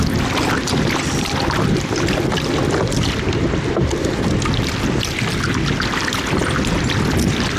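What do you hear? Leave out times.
Kayak paddle strokes in the water, with splashing and dripping from the blades, over wind buffeting the microphone.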